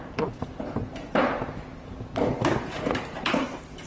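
Scattered light knocks and crinkly scrapes of kitchen items being handled, among them a thin aluminium foil pan, coming at irregular intervals.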